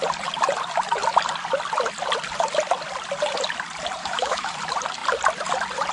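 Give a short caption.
Shallow forest stream running over stones, a steady, even gurgle of flowing water.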